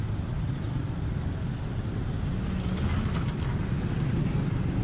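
Low, steady engine rumble of vehicles, slowly growing louder.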